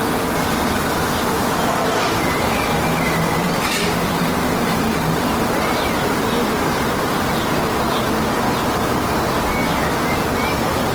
Wiesenstraße, Berlin, Deutschland - berlin city idyll
The place is located in the middle of the lively district Gesundbrunnen/Wedding and expresses itself through a mix of urban sounds like cars and talking people but also through a touch of nature with bird sounds and rustling trees. Sometimes it feels like you left the city already...